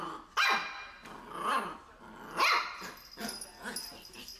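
A three-month-old shih tzu puppy barking in short, high yaps, loudest about half a second and just under three seconds in, then quieter over the last two seconds.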